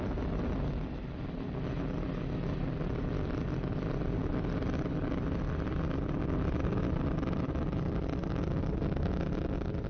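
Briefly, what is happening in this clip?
Falcon 9 rocket's nine Merlin 1D first-stage engines climbing away after liftoff: a continuous deep rumble.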